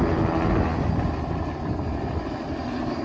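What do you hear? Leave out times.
Turbine helicopter with a two-bladed main rotor running loud and steady on the pad, with a high thin whine that creeps up in pitch.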